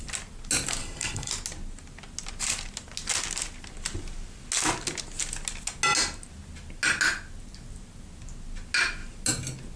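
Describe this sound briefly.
Metal spoon scooping a meat and vegetable mixture out of a bowl, clinking and scraping against the bowl in irregular strokes, as the food is spooned and spread onto parchment paper.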